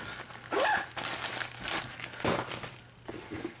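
Crinkling and rustling as a silver makeup-brush pouch and other handbag contents are handled in irregular strokes, with one sharp click about two and a half seconds in.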